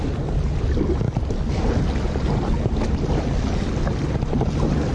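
Wind buffeting a camera microphone, a steady low rumble, with water lapping and splashing against a kayak hull on choppy water.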